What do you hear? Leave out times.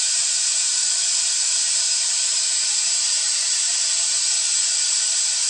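Steady hiss of compressed air rushing through the venturi of a Schwaben coolant vacuum refill tool, pulling vacuum on a car's cooling system as it nears minus 22 inHg.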